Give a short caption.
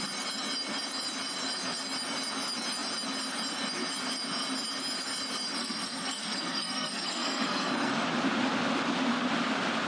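Steady rushing of water from a water wheel and a river.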